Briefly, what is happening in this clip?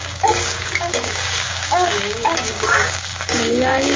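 Broken wheat (daliya) sizzling as it is fried in hot oil with potatoes in an iron kadhai. A metal spatula scrapes and stirs it against the pan.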